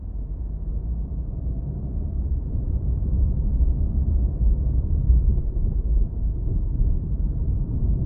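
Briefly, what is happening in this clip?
Low, steady rumble of a car's engine and tyres heard from inside the car.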